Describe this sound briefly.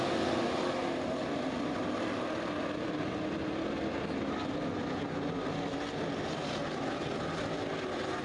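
Several IMCA Modified dirt-track race cars' V8 engines running together around the oval.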